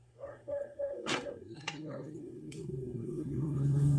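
A few sharp clicks from handling test-lead clips on a capacitor's leads, among some short faint tones. From about three seconds in, a low steady engine-like hum grows louder and is the loudest sound at the end.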